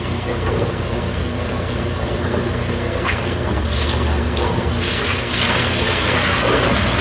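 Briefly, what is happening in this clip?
Kitchen tap water running into a steel sink while a large plastic storage bin is rinsed under it, with water splashing in the bin.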